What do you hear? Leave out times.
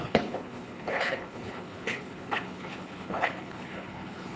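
Bare hands mixing a sticky rice and ground-turkey stuffing in a bowl: irregular wet clicks and squelches, with a couple of longer, softer squishes.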